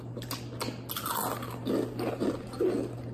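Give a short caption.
Crunchy rolled corn tortilla chips (Takis) being bitten and chewed close to the microphone: a scattered run of short, crisp crackles.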